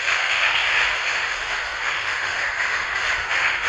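Steady radio static hiss on a mission communications audio channel, narrow in range like a radio link, with no voice over it.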